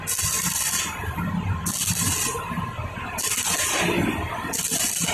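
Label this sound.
welding arc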